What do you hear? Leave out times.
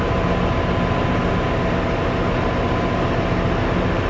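Steady engine-room machinery noise from the ship's running auxiliary machinery, the main engine itself being stopped with its crankcase doors open: a constant low hum with two steady whining tones above it.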